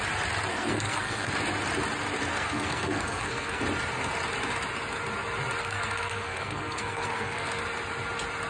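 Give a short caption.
HO-scale model train, two Vectron electric locomotive models hauling a container train, running on a layout.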